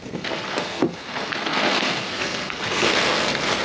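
Rustling of a fabric motorcycle cover being handled and unfolded, with one sharp click about a second in.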